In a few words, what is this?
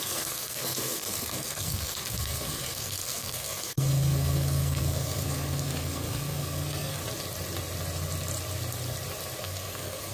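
frying onions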